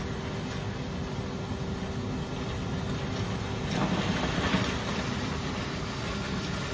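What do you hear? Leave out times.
Charcoal hammer crusher running steadily, its electric motor humming under the clatter of hammers breaking up charcoal lumps, with a few brief louder surges of crushing noise.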